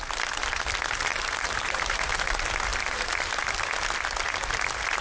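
Large crowd applauding, many hands clapping steadily.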